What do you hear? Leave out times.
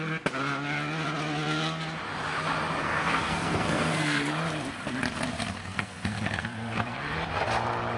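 Rally cars on a gravel stage passing at full speed one after another, their engines revving high and dropping with each gear change.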